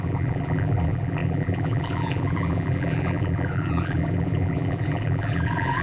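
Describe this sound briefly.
Stainless-steel screw cold oil press running under load while pressing apricot kernels: a steady low motor hum.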